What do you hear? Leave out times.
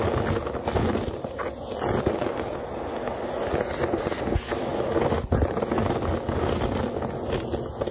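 Vacuum cleaner running through a crevice tool, crunching up a heap of confetti and glitter debris from carpet, with dense crackling and rattling as the bits are sucked up the wand.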